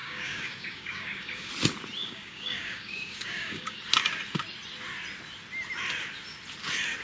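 Small birds chirping and twittering. A sharp knock comes about one and a half seconds in, the loudest sound, and two lighter knocks follow a couple of seconds later.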